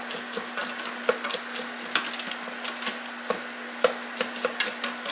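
Cooked pinto beans being mashed in a pot: a masher or spoon knocks against the pot in quick, uneven strokes, about two to three a second, over a steady low hum.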